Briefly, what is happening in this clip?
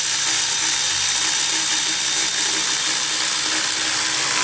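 Cordless electric ratchet giving two short blips.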